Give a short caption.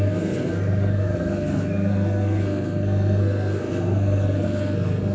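Horizontal-shaft bread dough mixer running, its motor humming steadily as the paddle shaft churns thick flour dough.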